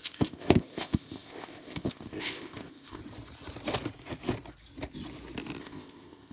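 Utility knife slitting the packing tape on a cardboard shipping case, then the flaps being pulled open and handled: a string of scrapes, crackles and knocks, the loudest a sharp knock about half a second in.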